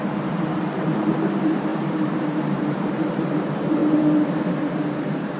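Steady low hiss of room noise with faint gulps as a glass of beer is downed in one go.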